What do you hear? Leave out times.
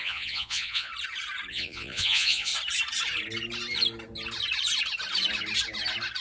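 Budgerigars warbling and chattering without a break, a dense stream of quick chirps and squawks.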